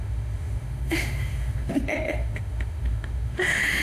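A baby's soft breathy sounds and a few very short squeaky coos about two seconds in, over a steady low rumble of phone handling.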